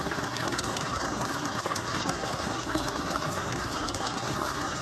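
Ground chicken and mung bean soup boiling in a wide pan on the stove: a steady bubbling with a fine crackle.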